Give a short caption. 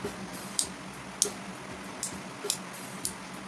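Rotary tap switch on a toroid tuning coil being turned step by step, its detents clicking about a dozen times at irregular intervals as it moves through the coil taps. A faint steady hum runs underneath.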